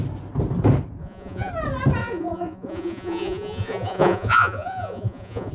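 Young children's high-pitched voices, rising and falling, with a few sharp knocks about a half, one and a half and three and a half seconds in.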